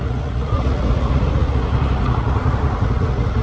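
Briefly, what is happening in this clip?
A motorcycle engine running steadily, giving a constant low hum with no change in revs.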